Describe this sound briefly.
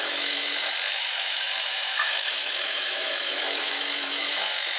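Small milling machine running, its twist drill cutting a 5 mm tapping-size hole for an M6 set screw, faint and steady with a few louder swells.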